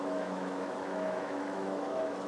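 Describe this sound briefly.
Lawn mower engine running steadily while cutting grass.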